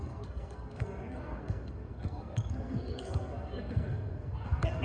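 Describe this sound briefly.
Volleyball players shouting and calling out.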